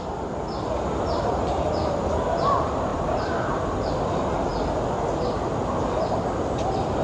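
Outdoor ambience: a steady background hiss and rumble, with a short, high, falling chirp repeating about three times every two seconds and a faint lower call or two near the middle.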